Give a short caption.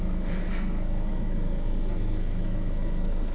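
Car engine idling, a steady low hum heard from inside the cabin.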